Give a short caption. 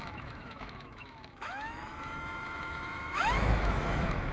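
Electric brushless motor and propeller of an E-flite Turbo Timber Evo RC plane taxiing: a steady whine at low throttle.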